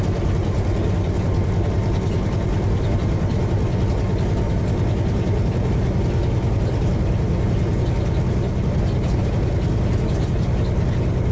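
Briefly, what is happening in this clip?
Peterbilt semi-truck's diesel engine running steadily while the truck drives, heard from inside the cab as a constant low drone.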